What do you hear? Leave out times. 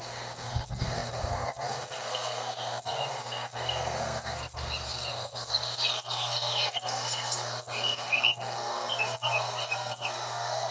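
Summer pasture ambience.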